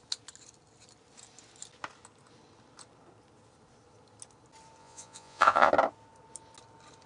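Small metal clicks and taps from a brass battery terminal clamp being handled and screwed together with a screwdriver. A brief louder sound comes a little after five and a half seconds in.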